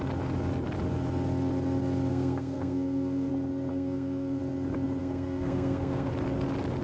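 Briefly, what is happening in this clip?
Motorboat engine running steadily as the boat moves across the lake.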